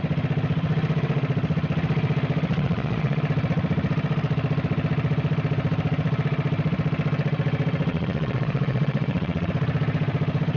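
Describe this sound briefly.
Small engine of a motorized outrigger fishing boat running steadily at close range, a loud even rapid beat with no change in speed.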